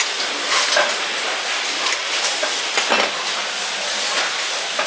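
Pork being butchered on a wooden chopping board: a few sharp knocks and clicks as the knife and meat are handled, the loudest about three seconds in, over a steady hiss of background noise.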